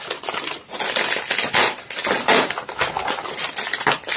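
Plastic snack-chip packets crinkling and crackling as two people pull and tear them open, an irregular run of loud crackles.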